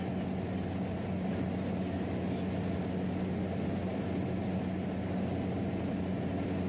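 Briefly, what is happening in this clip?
Seaplane engine and propeller running steadily in flight, heard from inside the cabin: a loud, even low hum that holds one pitch.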